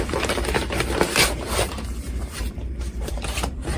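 Clear plastic packaging crinkling and rustling as a cross-stitch kit is pulled out of its bag, with one sharp snap about one and a half seconds in and lighter rustles after.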